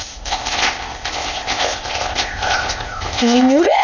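Plastic packaging crinkling and rustling as a courier pouch and its inner wrap are pulled open by hand, in irregular bursts. Near the end a woman's voice rises in pitch.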